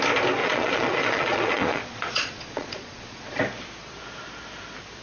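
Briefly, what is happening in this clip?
Bernina 1080 Special sewing machine with a walking foot stitching through fabric.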